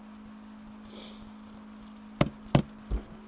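Two sharp clicks from computer input, about a third of a second apart, over a steady low electrical hum in the microphone.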